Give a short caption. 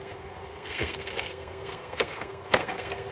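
A wooden bee-swarm trap box knocking and scraping against a pine trunk and branches as it is hauled up on a rope: a string of irregular sharp knocks.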